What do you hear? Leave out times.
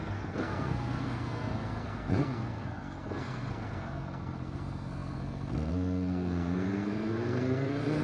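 KTM 690 SMC R single-cylinder engine heard from the rider's seat, on its stock Euro 5 exhaust. It runs steadily at low revs.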